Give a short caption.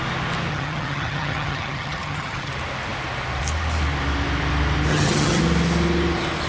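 Road traffic with a vehicle engine running steadily.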